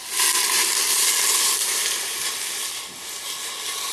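Chicken stock pouring from a stainless steel saucepan into a hot pot of sweated vegetables. It starts suddenly about half a second in, is loudest at first, and eases off as the pour goes on.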